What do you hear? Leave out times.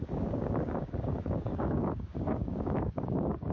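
Wind buffeting the microphone.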